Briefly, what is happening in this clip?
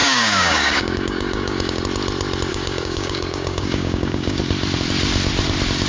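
Echo two-stroke chainsaw cutting oak limbs.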